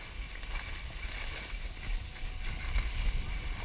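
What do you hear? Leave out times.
Skis sliding and scraping over packed snow.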